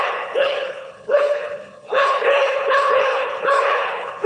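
A dog barking over and over, two or three barks a second, with two short breaks in the first two seconds.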